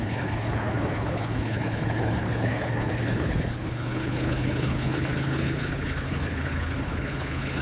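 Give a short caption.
BMW GS motorcycle under way: a steady engine drone under a constant rush of noise.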